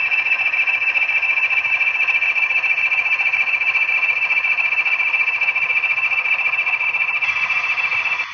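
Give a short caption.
Model railway locomotive running slowly past: a steady high motor whine over the rolling hiss of wheels on the track, growing louder as it comes close.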